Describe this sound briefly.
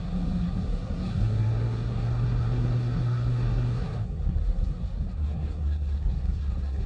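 Drag-race Dodge Dart's engine running at a steady low idle as the car creeps forward.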